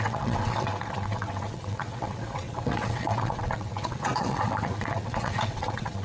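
Thick kheer (rice cooked in milk) bubbling and popping at a simmer in a steel pot, with a steel spoon stirring and clicking against the pot now and then. The sound cuts off suddenly near the end.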